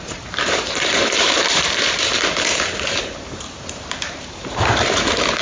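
Plastic packaging crinkling as it is handled, for about two and a half seconds, then again for about a second near the end.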